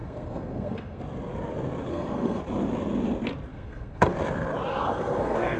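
Skateboard wheels rolling on plaza paving, with a couple of light clicks, then one sharp, loud clack of the board a little past four seconds. Voices shouting near the end.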